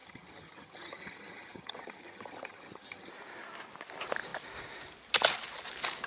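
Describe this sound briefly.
Footsteps crunching on a dry forest trail, with twigs and brush crackling against the walker as he moves into thick undergrowth.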